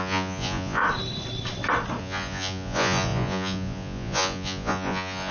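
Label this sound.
plastic latch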